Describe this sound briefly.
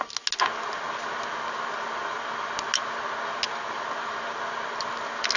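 Small hard clicks and clatter of makeup containers and tools being handled.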